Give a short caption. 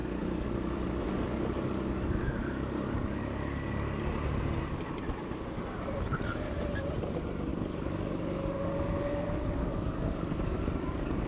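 Go-kart engine running at speed, heard from the driver's seat, its pitch rising and falling a few times with the throttle.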